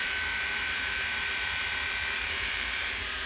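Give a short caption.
Electric dog grooming clippers buzzing steadily as they reverse-clip a Bedlington Terrier's ear against the grain.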